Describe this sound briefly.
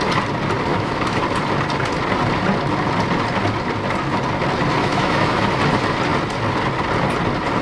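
Steady rain falling, an even continuous wash with a low rumble under it and faint scattered ticks of drops.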